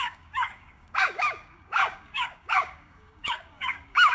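A dog barking repeatedly, about a dozen sharp barks at roughly two a second.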